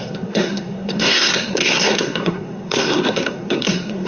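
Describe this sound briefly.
Knobby dirt-bike tire being worked off a spoked wheel rim with a tire iron: irregular rubber-on-metal scrapes and rubbing, with sharp metallic knocks and clinks of the tools.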